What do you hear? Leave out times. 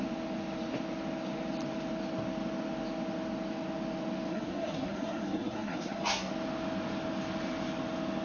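Steady electrical hum and whine of a Bogdan trolleybus's equipment heard from inside the passenger cabin.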